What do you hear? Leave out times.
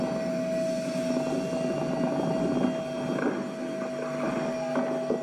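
Concert crowd cheering and shouting over a steady droning note held from the stage PA.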